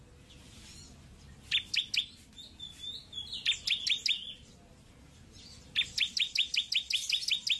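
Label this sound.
prinia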